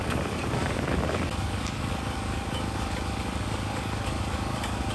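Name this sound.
motor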